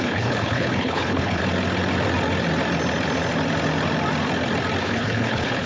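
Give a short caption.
A heavy engine idling steadily.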